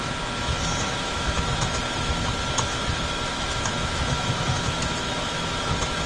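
Typing on a computer keyboard: irregular keystroke clicks over a steady background hiss with a faint steady whine.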